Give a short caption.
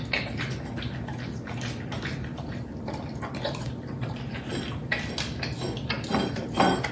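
Dog and kitten lapping and licking a wet snack from saucers on a wood floor: irregular wet licking clicks, with the dog's saucer clinking and scraping as he licks and nudges it along.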